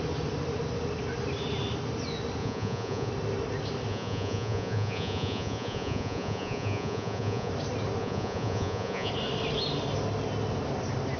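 Mallard ducklings peeping in short, high calls, in scattered clusters, over a steady low hum.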